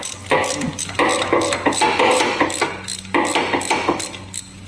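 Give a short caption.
Spark plug being loosened from the cylinder head of a Honda Fourtrax 300 ATV engine with a socket wrench and extension.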